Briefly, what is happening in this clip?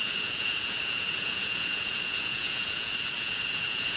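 F-15C Eagle turbofan jet engines running on the ground at idle: a loud, steady, high-pitched whine over a constant rush of jet noise.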